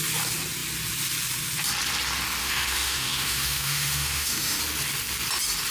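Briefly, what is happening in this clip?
Cubed potatoes, cauliflower and onion sizzling steadily as they fry in ghee in a steel karahi, with the scrape of a slotted steel spoon stirring them every so often.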